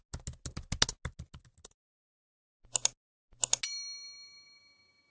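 Rapid key clicks like typing, then after a pause two more short clusters of clicks. A single bright bell-like ding follows and rings out, fading over about a second and a half.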